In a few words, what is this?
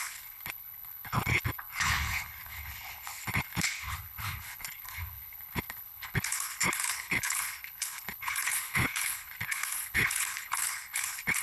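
mechanism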